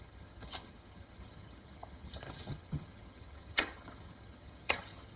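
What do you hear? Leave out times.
A few scattered sharp clicks.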